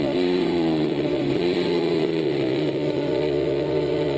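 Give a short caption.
A DHZ Outlaw 160cc mini motard's single-cylinder engine at racing pace, heard from on board.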